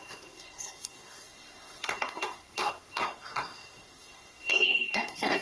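Toy kitchenware being handled: a few light knocks and clicks of plastic pots, bowls and a utensil, then a sharper clink near the end that rings on briefly at one high pitch.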